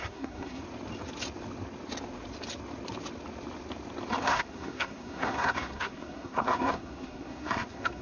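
Kitchen knife cutting chicken livers and gizzards on a wooden cutting board: irregular taps and scrapes of the blade on the board, coming thicker from about halfway through, over a steady low hum.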